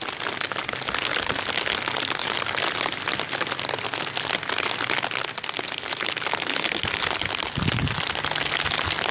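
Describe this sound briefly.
Heavy rain falling steadily: a dense, even hiss full of countless tiny drop ticks.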